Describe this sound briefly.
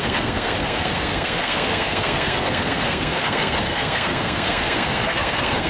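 Passenger train running along the track, heard from an open carriage window: a steady rumble and rush of air, with the wheels clicking irregularly over the rails.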